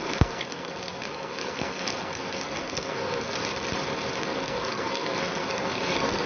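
Stick (MMA) arc welding with a MultiPro MMA 160 G-KRK inverter welder set to 120 amps: the electrode arc crackles and sizzles steadily, with one sharper click about half a second in. The crackle cuts off abruptly at the very end as the arc is broken.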